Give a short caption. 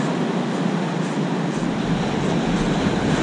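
Steady rush of surf breaking on a sandy beach, with wind on the microphone.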